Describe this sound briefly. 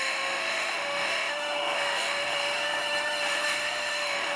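Die grinder with a long, skinny bit running at high speed, grinding inside the port of a cast-iron Chrysler 440 cylinder head to radius off a ridge.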